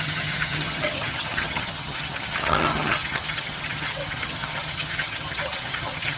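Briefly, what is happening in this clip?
Sea mushroom pieces deep-frying in a wok of soybean oil: a steady sizzle.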